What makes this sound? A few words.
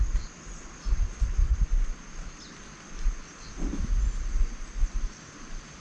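insects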